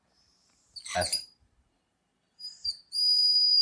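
Dry-erase marker squeaking on a whiteboard as lines are drawn: a short scratch, then a steady high-pitched squeal lasting about a second near the end. A brief sound about a second in is louder than the squeak.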